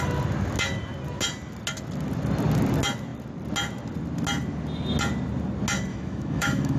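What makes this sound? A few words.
hammer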